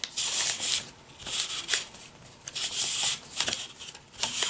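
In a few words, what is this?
paper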